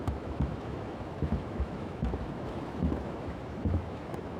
Sound effects > Human sounds and actions
footsteps-wood-docker-sea
recorded with zoom h6
seaside, dock, wood, footsteps